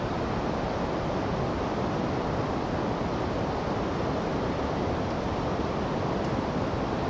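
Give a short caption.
Steady rushing of a flowing river, a constant even noise with no breaks.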